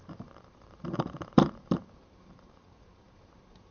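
Small screwdriver and small parts clicking and tapping on an airsoft 1911 pistol frame as it is put back together, a few sharp clicks and light knocks bunched together about half a second in.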